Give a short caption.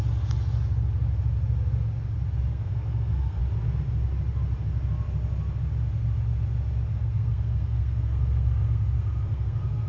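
Low, steady rumble of the 47 m Heesen motor yacht Sirocco's engines as she backs stern-first into her berth.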